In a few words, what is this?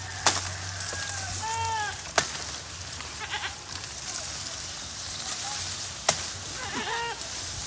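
goat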